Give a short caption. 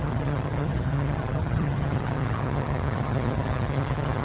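Ocean surf breaking on the beach, a steady wash of noise, with wind buffeting the phone's microphone in low gusts a few times.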